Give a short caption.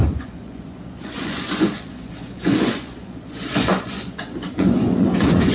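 Off-camera household handling noises: a string of knocks and rustles, like things being moved about or cupboards and drawers being worked.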